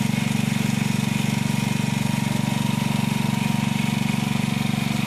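An engine running steadily at idle, with a fast, even pulse.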